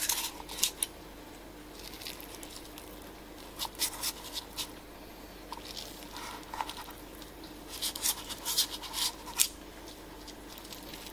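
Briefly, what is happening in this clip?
Spoon pressing into and scraping a sticky melted-fudge and shredded wheat mixture in paper cupcake cases in a metal muffin tray: irregular squelchy scrapes and clicks, over a steady low hum.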